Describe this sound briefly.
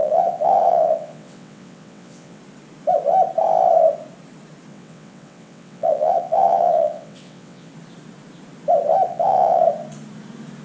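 Spotted dove cooing.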